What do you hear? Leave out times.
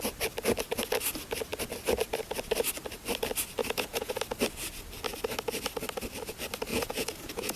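Pen scratching across paper in continuous handwriting strokes, with many small ticks and scrapes.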